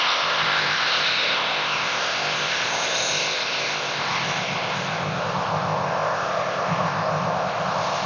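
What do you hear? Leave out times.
Airbus A320's twin CFM56 turbofans at taxi power.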